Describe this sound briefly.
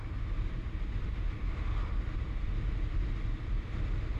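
Wind buffeting the camera's microphone on a fast bicycle descent: a steady, heavy low rumble.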